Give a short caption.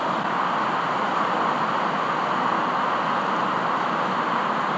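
Sea surf breaking and washing, a steady, even rush of white water with no distinct crashes.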